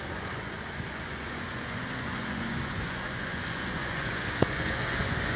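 Steady rain falling, an even hiss, with a single sharp tap about four and a half seconds in.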